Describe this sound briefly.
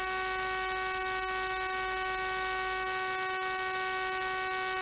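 Steady electrical hum with a set of high, unchanging whining tones over faint hiss: interference on a drain inspection camera's recording.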